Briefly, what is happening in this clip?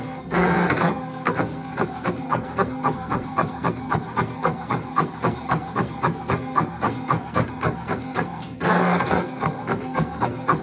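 Epson L1455 inkjet printer printing.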